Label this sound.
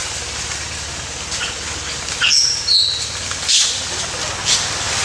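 animal chirps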